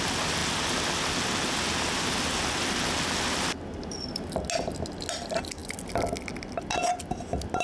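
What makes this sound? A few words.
food preparation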